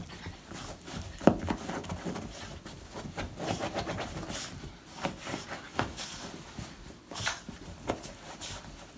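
Small dog rolling and rubbing itself on a fleece blanket on a couch, still damp from a bath: on-and-off soft rustling and scuffing, with one sharp click about a second in.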